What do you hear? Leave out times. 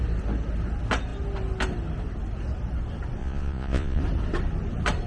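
A narrow-gauge train hauled by the SL21 Shay-type steam locomotive running on the track: a steady low rumble with irregular sharp clacks.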